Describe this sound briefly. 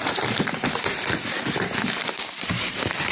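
Plastic bubble wrap crinkling and rustling as a hand pushes into it and pulls at it inside a cardboard box. A few faint rustles come first.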